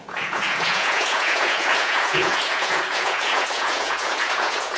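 Audience applauding: many people clapping together, breaking out just after the start and continuing steadily.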